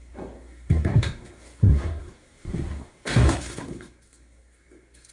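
Footsteps thudding on old wooden floorboards, four steps about a second apart.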